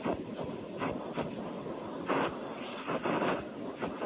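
Small handheld gas torch flame hissing steadily as it heats a copper disc to anneal it, with irregular short crackles; the torch's fuel is running low.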